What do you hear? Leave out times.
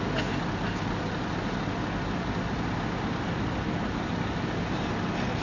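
Steady road traffic noise with vehicle engines running, and a few faint clicks.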